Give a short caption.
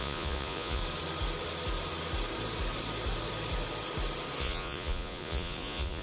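Table saw running with a steady whine as long wooden strips are ripped along the fence.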